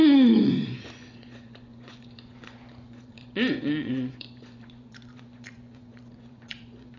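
A person eating crunchy nacho chips. First comes a long voiced sound falling in pitch, the loudest part. A shorter hummed murmur follows about three and a half seconds in, and scattered crunching clicks of chewing come after it.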